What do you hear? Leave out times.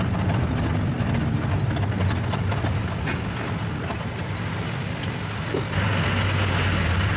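Diesel engine of a BS6 Ashok Leyland Ecomet truck running at low speed, heard from inside the cab, with a few short knocks and rattles.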